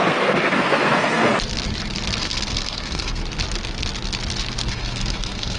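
Heavy rain falling in a thunderstorm, a steady hiss with fine crackle over a low rumble of thunder. The sound changes abruptly about one and a half seconds in.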